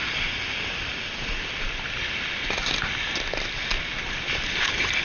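Steady hiss of lake water washing against an icy, slushy shoreline, with a few faint clicks about two and a half seconds in and again near the end.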